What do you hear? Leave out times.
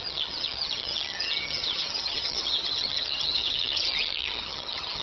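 Many small birds chirping and twittering together in a dense, continuous chorus of quick high calls that swells and fades in patches.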